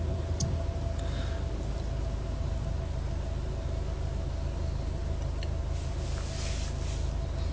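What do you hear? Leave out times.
Steady deep rumble of a car on the move, heard from inside the cabin: engine and road noise with a faint steady hum.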